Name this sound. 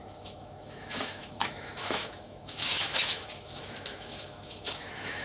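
dough kneading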